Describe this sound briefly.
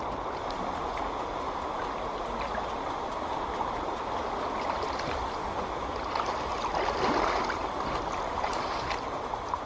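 River current flowing and gurgling around a wading angler.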